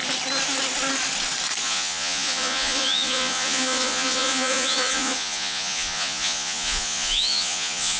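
A flying insect buzzing faintly at a steady pitch, stopping about four and a half seconds in, with a few short, faint high chirps and soft clicks around it.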